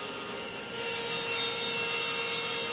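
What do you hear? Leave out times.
Cabinet table saw running and cutting through plywood: a steady motor whine under the rough noise of the blade in the wood.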